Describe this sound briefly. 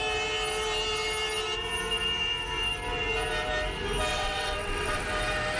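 Many car horns sounding at once in long, held blasts of different pitches, a continuous chorus of honking from a flag-waving motorcade of cars.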